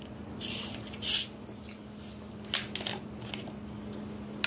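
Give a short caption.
Sparkling water poured from a plastic bottle into a tall drinking glass.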